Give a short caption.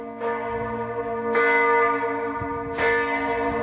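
A single large swinging church bell, over 3000 kg and 176 cm across with a strike note of B-flat (b0), rung alone.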